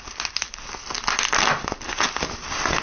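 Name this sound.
bubble wrap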